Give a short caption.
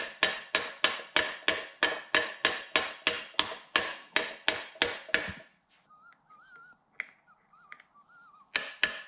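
Hammer tapping a steel drift to seat a new seal in a jet ski's intermediate shaft bearing housing, metal on metal with a short ring to each blow.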